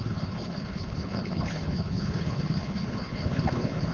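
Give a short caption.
Steady high-pitched insect chorring, typical of crickets or cicadas, over a low rumble.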